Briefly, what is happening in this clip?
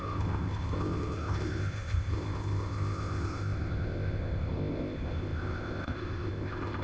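Motorcycle engine running with steady wind and road noise while riding in traffic.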